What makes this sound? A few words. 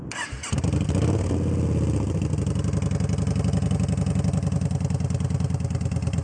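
motorcycle exhaust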